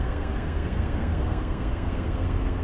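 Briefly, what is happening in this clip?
Motorcycle engine running under way, with wind and road noise over the bike-mounted microphones. The engine note slowly rises and falls as the speed changes.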